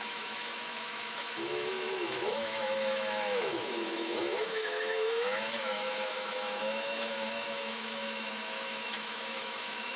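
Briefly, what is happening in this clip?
TIG welding arc on stainless steel.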